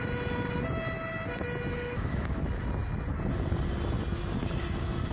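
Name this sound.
siren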